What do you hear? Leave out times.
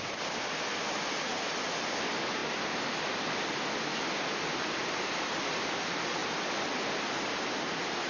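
Steady rush of ocean surf with wind on the microphone.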